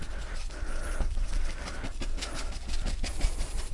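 Paintbrush dabbing acrylic paint onto a canvas: a quick, irregular run of soft taps as a cloud highlight is stippled on.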